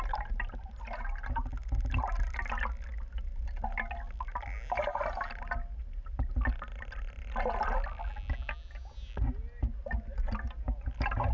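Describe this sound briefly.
Pantropical spotted dolphins heard underwater: rapid clicks and repeated buzzing, squeaky calls over a steady low rumble of moving water.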